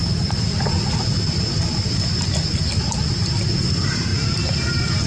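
Outdoor ambience: a steady high-pitched insect drone over a low rumble, with scattered small clicks and rustles of dry leaves as the monkeys move and handle fruit. A faint call sounds briefly about four seconds in.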